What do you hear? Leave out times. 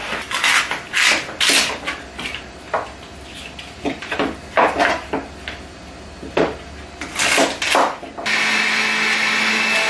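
Several sharp knocks of a knife cutting celery on a plastic cutting board.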